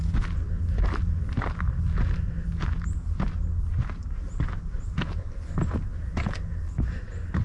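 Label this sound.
footsteps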